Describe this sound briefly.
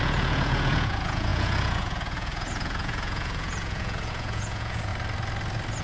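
Mitsubishi Montero Sport's diesel engine running as the SUV creeps across grass.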